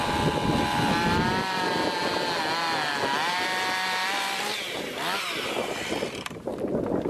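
Chainsaw engine running at high revs, its pitch wavering and dipping, then cutting off suddenly about six and a half seconds in.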